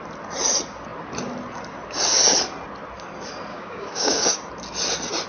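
A person slurping black-bean-sauce noodles (jjajangmyeon) off chopsticks: four slurps, the loudest and longest about two seconds in. A couple of faint clicks come near the start.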